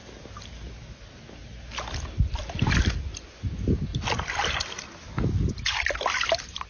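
Water sloshing and splashing in a tub as a jaguar moves about in it, in a series of irregular bursts starting about two seconds in.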